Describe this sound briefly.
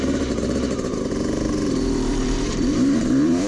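Dirt bike engine revving up and down as it is ridden, its pitch rising and falling again and again, with wind rumbling on the microphone.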